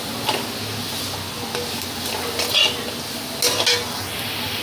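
Potato sticks sizzling gently in mustard oil in a steel kadai on a low flame. A metal spatula scrapes and clinks against the pan a few times, loudest about three and four seconds in.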